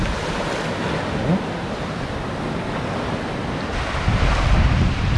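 Sea surf washing steadily on the shore, with wind buffeting the microphone as a low rumble that grows louder about three and a half seconds in.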